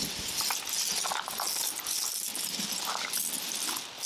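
Gravel stones scraping and clinking as they are pushed and screeded flat across a wooden frame with a spirit level; irregular scraping with scattered sharp clinks.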